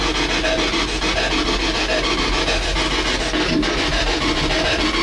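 A spirit box sweeping through radio stations: steady rasping static, finely and rapidly chopped by the sweep, with a fragment through it captioned as a deep voice.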